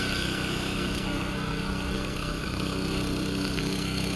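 Steady machine hum with a low buzz from the electrofishing rig's power unit, running without change while the electrode is swept through the water.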